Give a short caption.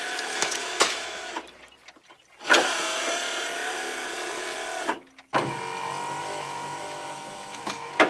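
A motorised can-opening machine whining in several stop-and-start runs as its electric motors swing a mechanical arm and an electric can opener cuts open cans of dog food.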